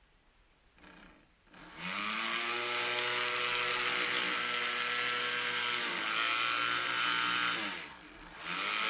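Small brushed DC electric motor with a plastic LEGO gear on its shaft starting up with a short burst, then spinning up and running at speed with a steady whine. Near the end it slows briefly, speeds up again and cuts off.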